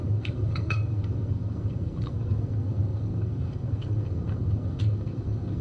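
A person chewing a mouthful of a crunchy Xxtra Hot Cheetos taco bowl, with a cluster of crisp crunches about half a second in and scattered single crunches after, over a steady low hum.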